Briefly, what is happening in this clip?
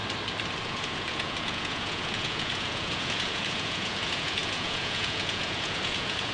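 Model train running on layout track: a steady rushing noise of wheels on rails, peppered with many fine clicks, with a faint steady tone underneath.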